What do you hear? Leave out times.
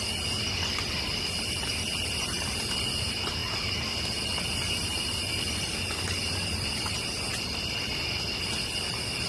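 Night insect chorus of crickets trilling steadily.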